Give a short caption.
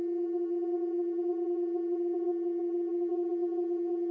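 A steady test tone of about 360 Hz (60 Hz at model scale) played through a tiny 3D-printed ported mini-subwoofer in a sealed test cabin.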